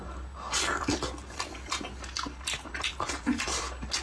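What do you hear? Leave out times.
Close-miked eating sounds.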